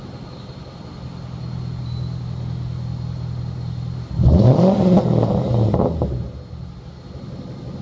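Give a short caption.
2000 Jaguar XJ8's V8 through a full aftermarket exhaust (long-tube headers, X-pipe, straight pipes into Mina Gallery mufflers), heard at the tailpipes: a deep, throaty idle broken by three free revs that climb and fall back to idle.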